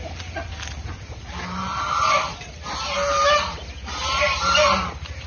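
Farm poultry calling: after a quieter start, three drawn-out calls about a second apart, each under a second long.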